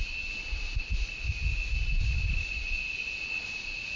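Insects trilling: one steady, high-pitched tone that never lets up. Low, uneven rumbling on the microphone underneath it dies away about two and a half seconds in.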